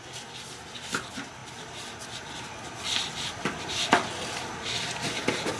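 Soft rustling and a few light clicks from hands working a rivet post through the padded nylon webbing of a dog collar.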